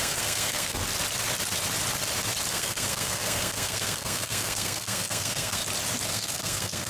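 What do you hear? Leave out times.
Steady rain falling, a dense patter of many small drop ticks over a soft even hiss.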